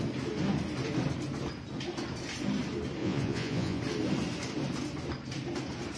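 CNC double-wire rebar stirrup bending machine running, automatically straightening, cutting and bending steel rebar into stirrups, with a steady rattling mechanical clatter.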